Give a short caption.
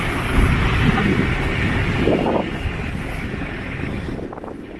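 Outdoor ambience: wind buffeting the microphone in irregular gusts over a steady low rush.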